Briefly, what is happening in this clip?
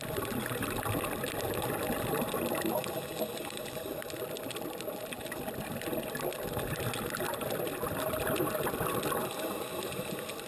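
Scuba breathing heard underwater.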